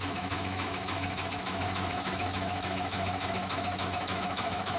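Snack pellet extruder production line running: a steady machine hum with a rapid, even ticking of about five clicks a second.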